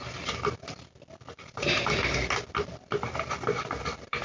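Wooden popsicle stick stirring slime and shaving cream in a small metal bowl: faint, irregular scraping and squishing, sparse at first and busier from about one and a half seconds in.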